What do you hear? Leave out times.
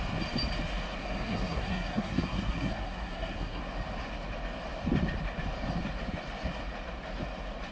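Container freight train rolling away down the track, its wheels knocking irregularly over the rail joints over a steady rolling rumble. It grows slowly fainter as the train recedes.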